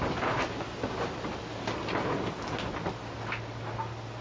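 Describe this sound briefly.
Knocks, clicks and light clatter as the foil-covered AirCrete oven on a propane camp stove is opened by hand, its parts lifted and set down.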